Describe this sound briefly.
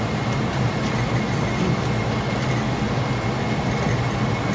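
Steady low cockpit rumble of an Airbus A320 full-flight simulator on final approach: simulated engine and airflow noise with a faint steady high tone above it.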